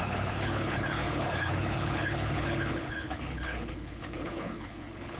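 International Harvester Scout's engine running under load as the rig works over slick rock, with scattered sharp clicks and creaks. The engine sound drops off about three seconds in and stays lower.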